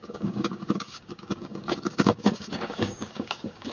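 Light, irregular clicks and scratching of a small screwdriver on the screws of a plastic WiFi smart socket, and of its plastic housing being handled as the circuit board is taken out.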